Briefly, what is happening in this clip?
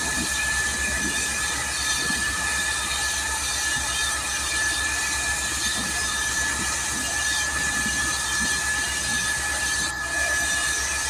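Compressed air from a truck-mounted water well drilling rig blowing water and spray up out of the borehole: a loud, steady hiss with a constant high whine and a low machine drone underneath.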